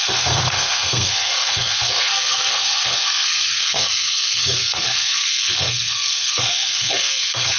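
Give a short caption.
Stir-fry in a wok.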